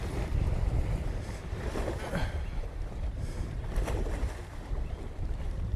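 Steady wind buffeting the microphone with a low rumble, over waves washing against the jetty rocks, with a few brief swells of splash noise.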